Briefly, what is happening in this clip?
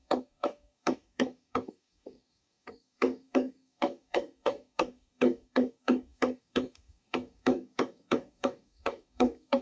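Machete chopping hollow bamboo poles.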